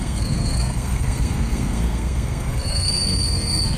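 Steady low rumble of street traffic, with crickets trilling high and evenly for about a second near the end.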